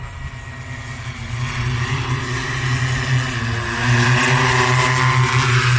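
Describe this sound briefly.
Joyance JT10L-606QC agricultural spray drone's electric rotors humming steadily.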